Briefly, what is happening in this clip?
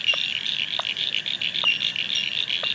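A steady, high, fast-pulsing chorus of small calling animals.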